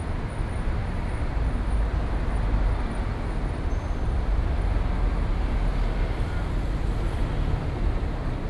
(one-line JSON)
{"title": "Sec., Beiyi Rd., Xindian Dist., New Taipei City - traffic sound", "date": "2015-07-25 17:55:00", "description": "The above is an elevated rapid road, traffic sound", "latitude": "24.96", "longitude": "121.54", "altitude": "27", "timezone": "Asia/Taipei"}